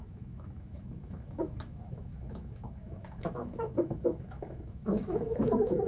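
Flock of laying hens feeding on shredded carrots: light pecking taps at first, then clucking from about three and a half seconds in that grows louder, ending in a drawn-out call rising in pitch.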